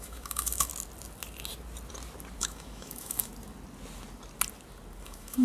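Close-up biting and chewing of fried chicken on the bone, the crisp skin crunching. The crunches come in a dense cluster in the first second, then single ones spaced out.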